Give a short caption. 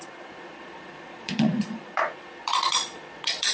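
Scissors cutting a sheet of wire mesh: a run of sharp snips.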